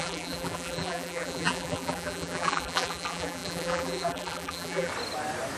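Hoofbeats of a horse cantering on a dirt arena footing, with a few louder strikes. A faint high chirp repeats about twice a second behind them.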